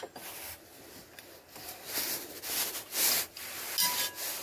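Sheet-steel panel held in a steel bench vice being handled and shifted, giving a few soft scraping rubs of metal on metal, then two sharp metallic clinks with a brief ring near the end.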